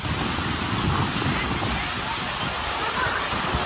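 Heavy rain falling steadily: a constant hiss with a low, uneven rumble underneath.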